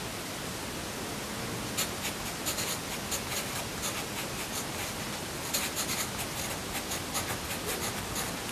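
Graphite pencil scratching on paper in quick, short strokes while hand-lettering in capitals, faint. The strokes start about one and a half seconds in, pause briefly, and come again in a second spell from about five and a half seconds in.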